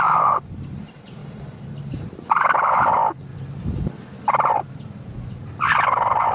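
A broody hen sitting on her eggs gives a series of short calls, about one every second and a half.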